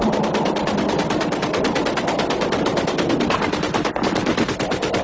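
Rapid automatic gunfire: one long burst at more than ten shots a second, with a brief break about four seconds in.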